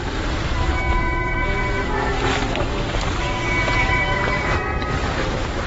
"Evening return home with break in the time of COVID19" Soundwalk
Chapter CIX of Ascolto il tuo cuore, città. I listen to your heart, city
Thursday, June 18th 2020. Back San Salvario district, through Porta Susa and Porta Nuova railway station one one hundred days after (but day forty-six of Phase II and day thirty-three of Phase IIB and day twenty-seven of Phase IIC and day 4st of Phase III) of emergency disposition due to the epidemic of COVID19.
Start at 11:03 p.m. end at 11:58 p.m. duration of recording 55’37”
As binaural recording is suggested headphones listening.
Both paths are associated with synchronized GPS track recorded in the (kmz, kml, gpx) files downloadable here:
Go to similar path n.47 “"Morning AR with break in the time of COVID19" Soundwalk